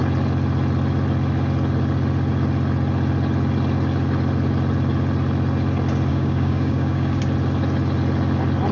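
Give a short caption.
A fishing boat's engine running steadily, a constant low hum.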